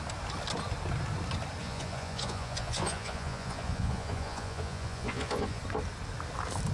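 Scattered light metallic clicks and clinks as a hand works the coupler between a wooden riding car and a small live-steam locomotive's tender, over a low steady rumble.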